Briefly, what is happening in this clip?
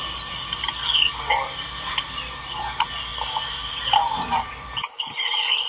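Improvised experimental vocal performance: dense clicking mouth sounds mixed with held high tones.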